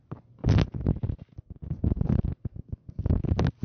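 Close handling noises: a quick, irregular run of scrapes, rustles and small clicks as a rope chain and pendant are worked by hand, with the loudest scrape about half a second in.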